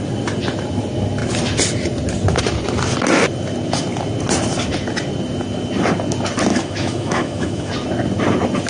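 Hands handling a cardboard smartphone box while breaking its seal and opening it: scattered small clicks and rustles of the box, with one sharp tap about a third of the way in and a longer rustle near the end.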